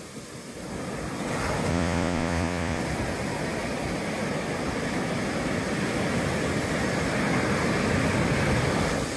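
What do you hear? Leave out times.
Ocean surf breaking and washing up a sandy beach.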